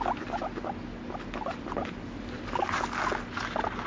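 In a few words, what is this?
guinea pig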